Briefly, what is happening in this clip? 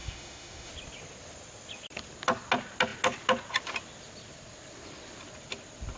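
Sharp knocks of a tool striking bamboo or wood.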